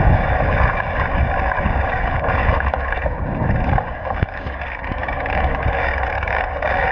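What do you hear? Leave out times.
Downhill mountain bike riding down a dirt trail: continuous wind rush on the chest-mounted camera's microphone with rough rumble and rattle from the tyres and suspension over the ground, and a steady high hum throughout.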